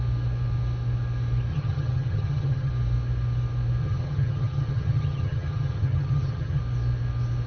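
A steady low hum, with one sharp click just after the start.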